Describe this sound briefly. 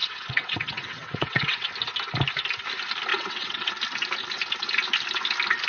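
Beef vadai (lentil-and-minced-beef fritters) deep-frying in hot oil in a large aluminium pan: a dense crackling sizzle with scattered sharp pops as the balls go in, building slowly to a steady sizzle.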